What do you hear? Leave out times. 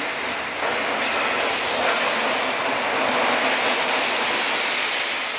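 Steel rebar rattling along the powered roller conveyor of a rebar threading line: a loud, steady metallic clatter with a few sharper clanks.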